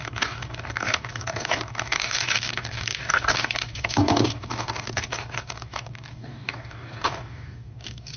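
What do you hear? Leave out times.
Clear plastic blister packaging of a Greenlight 1:64 die-cast car being pried open and handled by hand.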